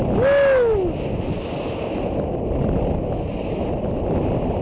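Small boat pounding through rough, wind-driven chop: a steady rush of wind and water. About half a second in comes a loud splash of spray, together with a short whoop that rises and then falls in pitch.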